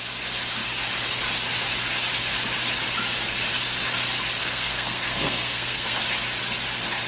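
Steady sizzling hiss of food frying in hot oil in a deep fryer, with a low steady hum underneath.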